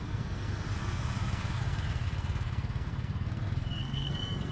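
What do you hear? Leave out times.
Street traffic: motorbikes and a car passing one after another over a steady low rumble.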